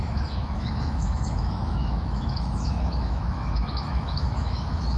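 Outdoor ambience: a steady low rumble of wind on the microphone, with faint, scattered bird chirps.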